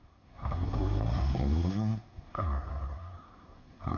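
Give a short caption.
A man snoring.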